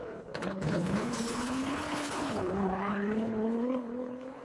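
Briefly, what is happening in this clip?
Car engine revving.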